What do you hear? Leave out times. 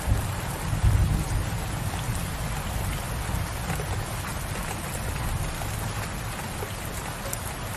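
Light, gentle rain falling steadily.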